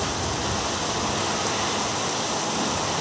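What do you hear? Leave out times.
Steady outdoor weather noise of rain and wind over the sea with surf.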